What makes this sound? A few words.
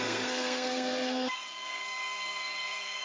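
blender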